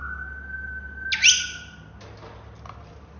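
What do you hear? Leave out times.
Senegal parrots calling.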